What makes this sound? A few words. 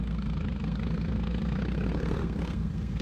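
ATV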